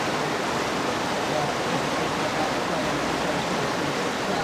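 Floodwater pouring over a stone ledge and churning into a swollen channel: a steady, even rush of water.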